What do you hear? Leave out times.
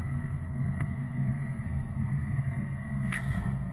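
Car cabin noise while driving on a wet road: a steady low drone of engine and tyres, with a few short sharp knocks scattered through.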